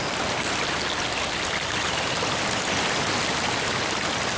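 Running water splashing steadily, with many small drip-like splashes.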